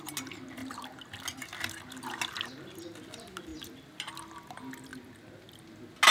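Hands swishing and rubbing green tamarind pods in a steel bowl of water, with sloshing and dripping, and one short, louder noise near the end.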